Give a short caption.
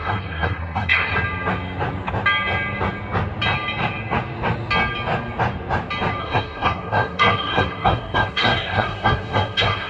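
Steam locomotive running.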